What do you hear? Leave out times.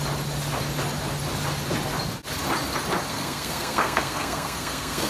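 Sawmill machinery running: chain conveyors and boards clattering and knocking over a steady machine hum. The mix of the din changes abruptly several times.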